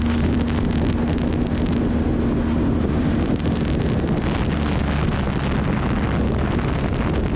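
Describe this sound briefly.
Motorcycle engine at a steady road speed, with wind rushing over the microphone.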